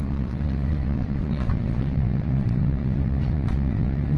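Steady low rumble inside an airliner cabin on the ground, with a few faint clicks about a second apart.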